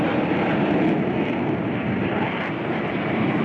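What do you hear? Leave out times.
F/A-18 Hornet fighter jets flying past with loud, steady jet engine noise.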